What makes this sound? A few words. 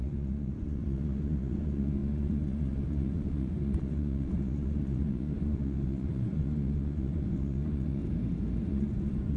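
airplane cabin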